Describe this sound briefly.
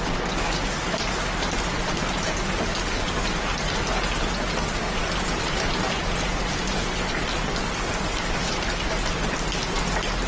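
Steady rain falling at night, an even hiss dotted with many sharp ticks of single drops hitting close by.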